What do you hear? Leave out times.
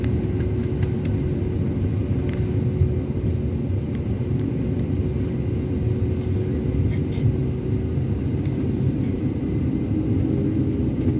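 An airliner's jet engines heard from inside the cabin: a steady rumble.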